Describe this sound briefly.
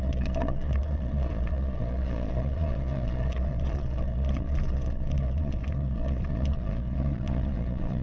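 Mountain bike being ridden at speed, with heavy wind buffeting on the GoPro microphone, a steady hum and scattered sharp clicks and rattles from the bike over rough ground.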